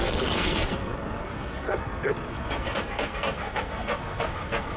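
A small dog panting quickly, about four short breaths a second, with a couple of brief whimpers about two seconds in. A louder rushing noise cuts off about a second in.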